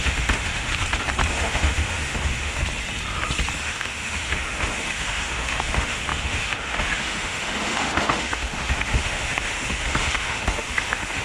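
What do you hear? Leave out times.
Mountain bike riding fast down a dirt singletrack, its tyres rolling and crackling over dry leaf litter, with wind rushing over the helmet camera's microphone and the bike rattling over the bumps.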